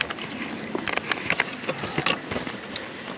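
Irregular light clicks and rustles of movement while someone carries a handheld camera around a hammock tarp, over a low background hiss.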